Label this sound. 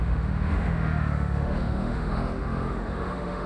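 scooter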